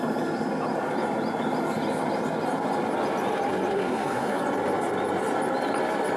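Traxxas TRX-4 RC crawler's electric motor and geared drivetrain whirring steadily as it crawls slowly over rock, with a few small ticks from the tyres and chassis on the stone.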